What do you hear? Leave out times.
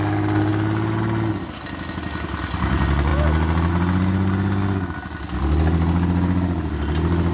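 2006 Honda Pilot's 3.5-litre J35 V6 running under load as the SUV is driven, its revs rising and falling in several long swells with brief drops in between.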